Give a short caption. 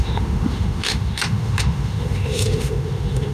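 Metal spoon clinking against a stainless steel bowl while stirring beaten egg and chopped greens.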